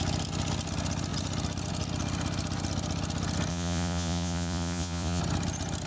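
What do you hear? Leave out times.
Kubota K75 two-wheel hand tractor's engine running steadily under load as it drives its rotary tiller through dry soil.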